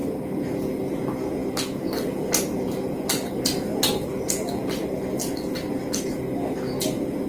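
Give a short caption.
Close-up eating sounds: irregular wet mouth smacks and clicks of chewing rice and curry, with soft squishing as fingers mix rice and curry on the plate. A steady low hum runs underneath.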